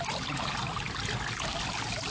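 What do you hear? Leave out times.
Floodwater flowing and trickling through a bag-net fish trap set in a field channel, with small splashes and crackles as the wet mesh is handled.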